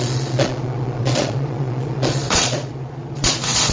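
Wire-feed (MIG) welding arc crackling and sizzling as expanded-metal mesh is welded to a steel frame: a few short tack bursts, then a longer continuous bead starting about three and a half seconds in.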